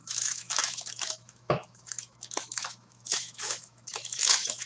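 Hockey trading cards being shuffled and slid against one another in the hands: a quick, irregular string of short, crisp rustles and scrapes.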